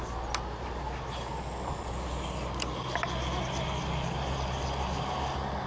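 Steady low hum of a distant motor running, with a few sharp clicks from handling a baitcasting rod and reel: one about half a second in and two close together around three seconds in.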